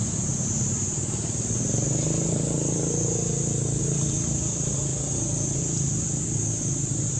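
A steady, low engine hum from a motor vehicle running, with a constant high-pitched hiss above it.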